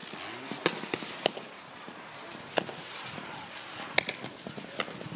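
Fireworks going off: about seven sharp bangs at irregular intervals over a continuous crackling hiss, with a longer burst near the end.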